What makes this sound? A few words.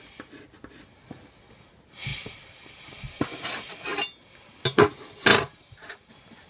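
pencil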